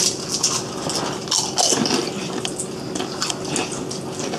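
Someone biting into and chewing potato chips: a run of crisp crunches, the loudest about one and a half seconds in.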